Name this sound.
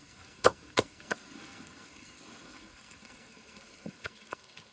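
knocking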